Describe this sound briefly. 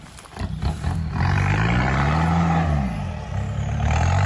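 4x4 SUV engine revving hard as the vehicle pushes through tall grass, with the grass swishing against the body.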